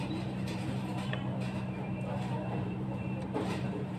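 A steady low mechanical hum, an engine or motor running without change, with faint voices in the background and a small click about one and a half seconds in.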